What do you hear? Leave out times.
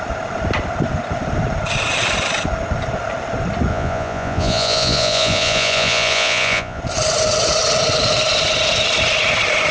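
Electric wood lathe running with a steady hum while a hand-held turning tool cuts the spinning wood.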